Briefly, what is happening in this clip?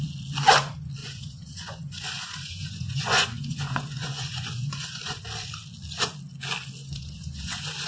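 Clear plastic wrap crinkling and crackling in the hands as it is wrapped and twisted tight around a ball of raw seasoned pork.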